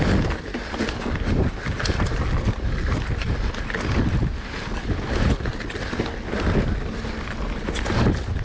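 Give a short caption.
Wind buffeting the microphone: a loud, uneven low rumble with a rushing hiss over it.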